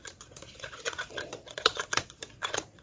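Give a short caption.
A spoon stirring sugar into water in a clear plastic cup: a fast, irregular run of faint clicks and scrapes of the spoon against the plastic.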